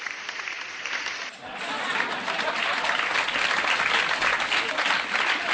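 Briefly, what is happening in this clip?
A crowd applauding, starting out of silence and swelling.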